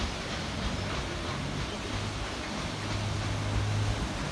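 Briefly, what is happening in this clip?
Paddle steamer Canberra passing on the river: a steady wash of noise from its paddle wheels and engine.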